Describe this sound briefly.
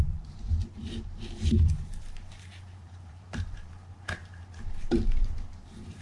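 Small metal parts of a Penn Senator 114H fishing reel being handled and set down on a work mat: irregular light clicks and knocks as the chrome side-plate ring and its screws come off.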